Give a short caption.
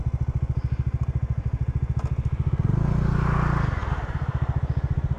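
Bajaj Dominar's single-cylinder engine idling with an even, rapid thump.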